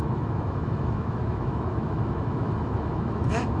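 Steady low rumble of car cabin noise, heard from inside the car.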